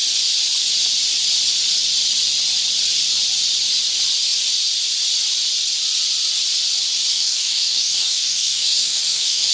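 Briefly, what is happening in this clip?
Dense chorus of cicadas buzzing in summer woodland, a steady high-pitched drone.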